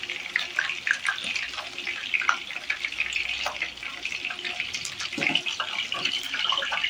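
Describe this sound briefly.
Cauliflower florets deep-frying in hot oil in a wok: a steady sizzle with scattered crackles, and a few light knocks as a metal slotted spoon lifts the pieces out.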